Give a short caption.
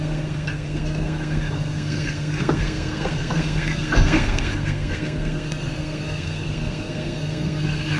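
Komatsu 350 excavator's diesel engine running steadily under working load, heard from inside the cab, with occasional clunks and scrapes as the bucket works the dirt pile.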